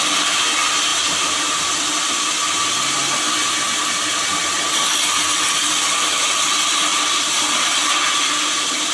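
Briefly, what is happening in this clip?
Large vertical bandsaw running steadily, its blade cutting through a sonokeling (Indian rosewood) log: a constant whine over a hiss, growing louder in stretches as the blade bites into the wood.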